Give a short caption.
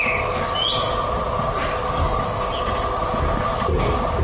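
A small songbird singing a quick run of short chirping notes.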